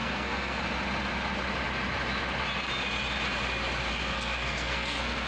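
Diesel engine of heavy earthmoving equipment running steadily at idle-to-working speed, with a short knock near the end.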